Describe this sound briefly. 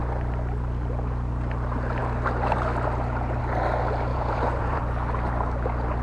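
Sea waves surging against shoreline rocks.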